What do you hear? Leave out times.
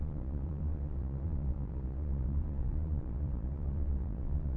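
Steady low rumble of a car driving at motorway speed: tyre and wind noise heard from inside the cabin.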